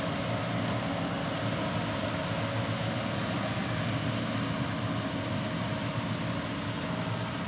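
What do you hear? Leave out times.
Crown Komodo CTC 750 tractor's diesel engine running steadily under load while its rear rotary tiller churns wet paddy mud.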